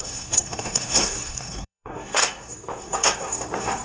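Handling noise of camping gear: rustling with a few sharp knocks and clanks as a tent stove's metal chimney pipe and stove parts are taken down.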